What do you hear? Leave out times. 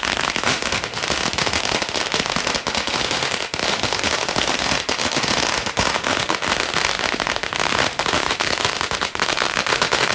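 A long string of firecrackers going off in a continuous rapid crackle of bangs.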